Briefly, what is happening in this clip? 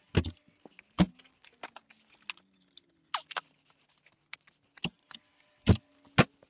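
Metal tools and parts clinking and knocking as they are handled.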